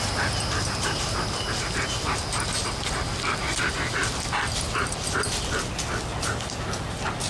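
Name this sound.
dog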